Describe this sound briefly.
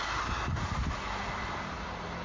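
Northern Class 158 diesel multiple unit passing at speed close by.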